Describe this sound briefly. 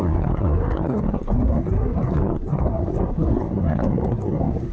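Wind buffeting the microphone of a camera riding on a bicycle, with a continual run of irregular knocks and rattles as the bike goes over the road surface.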